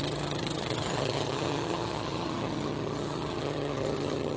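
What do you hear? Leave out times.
Toro Recycler 22-inch push mower running steadily under load as its gator blades mulch dry leaves.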